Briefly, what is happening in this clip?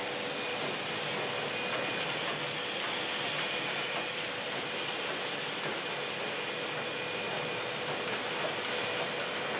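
Rotary bottle washing, filling and capping machine of a bottling line running.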